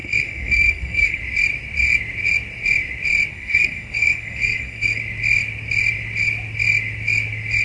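Cricket chirping in a regular rhythm, about two chirps a second, over a faint steady low hum.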